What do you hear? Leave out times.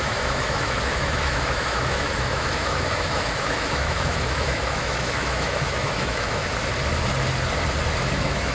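Water jets of a small fountain splashing into its basin: a steady rushing of water, with a low rumble underneath.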